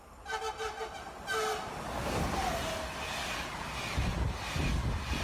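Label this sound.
train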